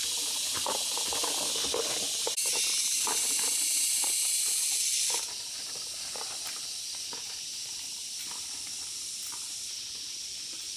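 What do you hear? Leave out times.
Insects in a tropical forest keep up a steady high-pitched hiss.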